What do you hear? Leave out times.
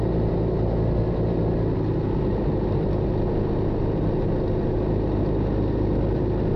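Four-cylinder John Deere tractor engine running steadily at an even speed while pulling a cultivator through the soil.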